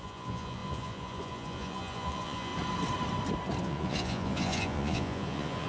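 MBTA Green Line Type 8 light-rail car pulling into the platform and passing close by: the rumble of its wheels on the rails grows louder over a steady high whine, with a few sharp clicks a little past the middle as the wheels run over the track.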